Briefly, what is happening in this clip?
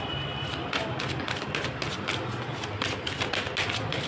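A deck of oracle cards being shuffled by hand: a steady run of soft, irregular card clicks and flicks.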